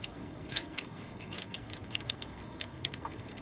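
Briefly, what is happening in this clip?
Metal ring of a Hanayama Cast Box puzzle clinking and scraping against the cast metal cube as it is turned in the hands.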